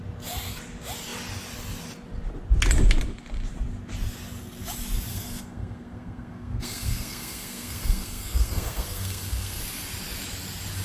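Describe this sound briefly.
Aerosol spray can of high-temperature gloss clear coat hissing in long sprays.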